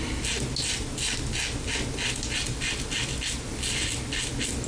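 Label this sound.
safety razor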